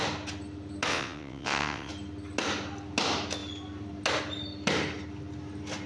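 A wooden washing bat (mogri) beating wet laundry by hand, a sharp thwack about every half second to second, some nine strikes at an uneven pace. A steady low hum runs underneath.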